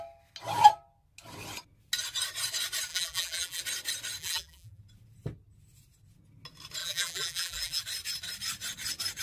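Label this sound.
file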